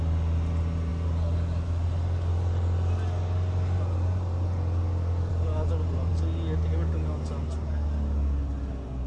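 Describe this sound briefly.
Engine and road noise inside a moving bus, a steady low drone.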